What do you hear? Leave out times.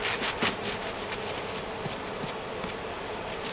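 Gloved hand digging into dry snow.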